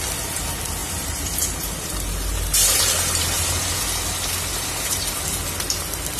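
Rava bonda batter balls deep-frying in hot oil in a stainless steel kadai: a steady sizzling hiss of bubbling oil, which turns louder about two seconds in and again near the end.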